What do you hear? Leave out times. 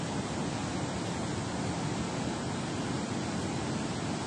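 Dam spillway tailwater rushing and churning in a steady, unbroken roar of falling and turbulent water.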